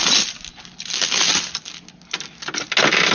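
Steel chain links clinking and jangling as they are gathered by hand, in several bursts with short pauses between.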